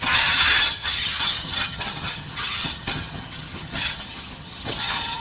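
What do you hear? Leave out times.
Covered goods wagons of a slow-moving train rolling past, wheels clanking and screeching on and off over the rails above a low rumble.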